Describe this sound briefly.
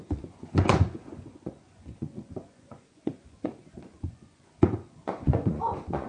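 Irregular knocks and thuds of mini-stick hockey on a hardwood floor: stick, ball and knees striking the floor close by.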